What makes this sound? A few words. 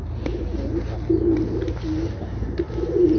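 pigeon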